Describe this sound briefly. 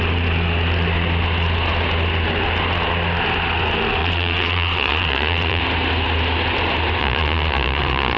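U.S. Navy LCAC air-cushion landing craft (LCAC-71) running at close range: its gas turbines, lift fans and ducted propellers make a loud, steady noise with a deep constant hum underneath, as it comes ashore on its air cushion.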